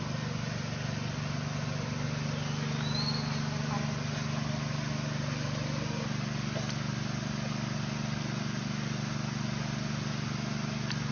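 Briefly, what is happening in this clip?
A steady low hum.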